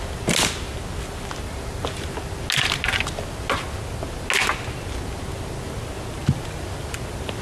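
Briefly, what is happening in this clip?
Dry sticks and branches snapping.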